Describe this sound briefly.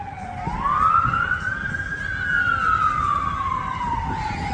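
Emergency vehicle siren sounding a slow wail.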